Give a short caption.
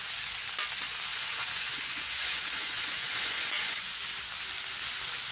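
Beef short ribs searing on an iron griddle plate: a steady hissing sizzle, with a few sharp clicks scattered through it.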